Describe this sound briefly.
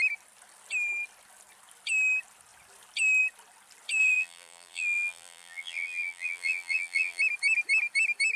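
Common redshank calling: fast runs of piping notes and single down-slurred whistles.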